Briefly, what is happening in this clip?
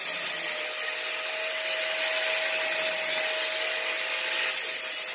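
Angle grinder running continuously and grinding a metal machete blade.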